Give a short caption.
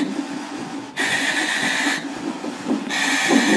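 A woman in labour breathing hard through a nitrous-oxide (gas and air) demand-valve mouthpiece.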